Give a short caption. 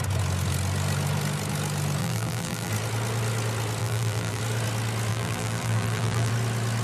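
A machine running steadily: a low hum under a broad hiss.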